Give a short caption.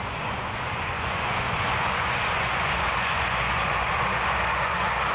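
A passenger multiple-unit train running past at a distance.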